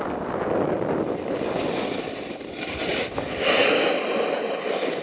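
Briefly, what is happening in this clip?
Wind rushing over the microphone of a camera moving down a ski slope, mixed with the steady hiss of sliding on packed snow.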